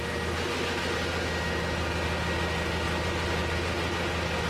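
Chevrolet 502 big-block V8 idling steadily, with the electric radiator fan running alongside as a constant whoosh.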